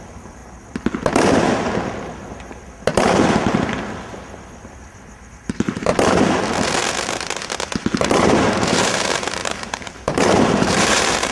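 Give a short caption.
Brothers Pyrotechnics Fanfare 42-shot combination roman candle firing.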